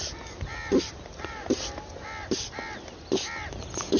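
High-pressure hand pump being stroked to charge a PCP air rifle: about five strokes a little under a second apart, each a short hiss of air with a squeak.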